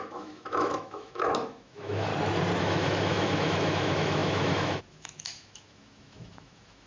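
Scissors snipping through cotton gingham fabric several times, then an electric sewing machine running steadily for about three seconds before stopping abruptly, followed by a few light clicks.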